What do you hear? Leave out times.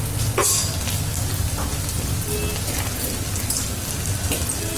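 Fried chicken strips, capsicum and onion sizzling in oil in a pan, a steady light frying crackle over a low hum.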